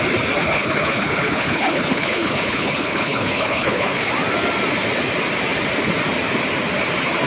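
A mudflow (sel) of fast, muddy floodwater rushing past, a steady, unbroken rush of churning water.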